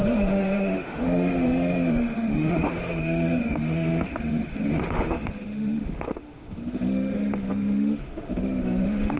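Dirt bike engine being ridden over rough rocky trail, the throttle opening and closing so the pitch rises and falls, easing off briefly about two-thirds of the way in. Sharp clicks and knocks from the bike over the rocks come through repeatedly.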